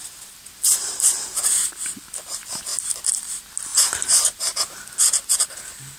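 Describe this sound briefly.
Black marker pen scratching across paper in many quick, short drawing and hatching strokes.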